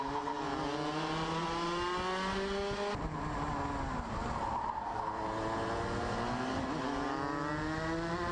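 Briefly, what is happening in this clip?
Racing kart engine running close to the microphone, its pitch rising and falling again and again as the kart speeds up and slows for corners.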